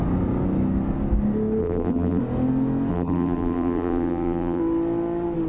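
2018 Porsche GT3's 4.0-litre flat-six running through a Brooke Race Exhaust straight-through system, accelerating: the engine note holds steady briefly, then climbs steadily for about four seconds and drops sharply near the end.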